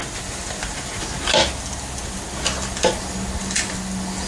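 Kitchen knife clicking and knocking against a wooden chopping board while carving roast grouse meat off the bone: a few sharp taps, the loudest about one and a half seconds in.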